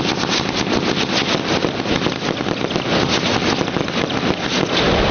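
Exploding Eagle firework going off: a dense, rapid string of bangs and crackles that starts abruptly and keeps going.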